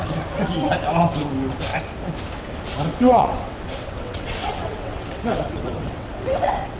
вулиця Незалежності, Костянтинівка, Донецька область, Украина - Детские игры и прохожие
Шум осенней улицы в провинциальном городе
Звук:
Zoom H2n